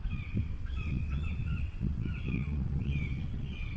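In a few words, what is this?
bird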